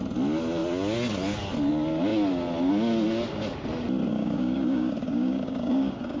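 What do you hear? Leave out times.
Dirt-bike engine heard on board, revving up and down over and over as the bike rides a rough trail.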